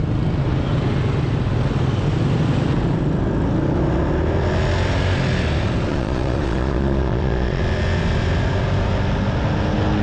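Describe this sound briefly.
Motorcycle engine running while riding along a town street, under steady road noise, with other traffic around.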